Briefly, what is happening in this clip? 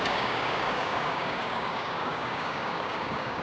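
Road traffic: cars driving past on a town street, a steady wash of engine and tyre noise.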